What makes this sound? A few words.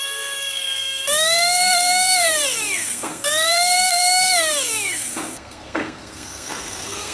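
electric motor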